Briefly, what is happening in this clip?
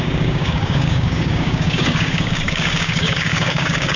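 A steady engine idling throughout.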